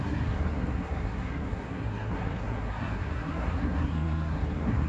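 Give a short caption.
Steady outdoor road-traffic noise: a continuous low rumble with hiss over it.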